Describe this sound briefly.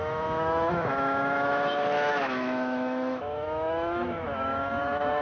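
Motorcycle engine accelerating hard through the gears, its pitch climbing and dropping back at each upshift, several times over; it grows louder as the bike comes closer.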